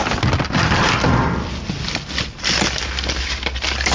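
Irregular clattering, knocking and scraping of discarded objects being shifted and handled while rummaging through a dumpster.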